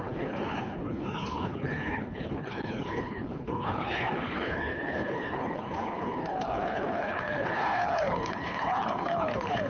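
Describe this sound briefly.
Unintelligible shouts and calls from rugby players and touchline spectators during open play, over a steady outdoor rush.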